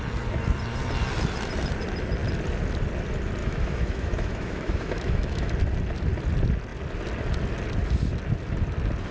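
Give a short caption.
Wind buffeting the microphone of a camera moving along a road, a steady low rumble with faint road and vehicle noise beneath it.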